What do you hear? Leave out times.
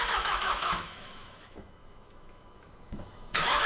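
Rebuilt 2.0T FSI turbo four-cylinder engine of a MK6 VW Golf R being started for the first time.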